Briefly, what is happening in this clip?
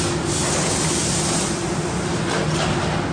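Oval screen printing machine running with a steady hum and a few clacks.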